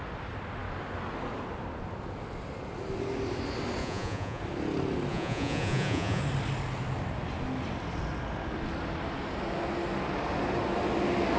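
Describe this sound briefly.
City street traffic: a steady hum of cars passing on a multi-lane avenue.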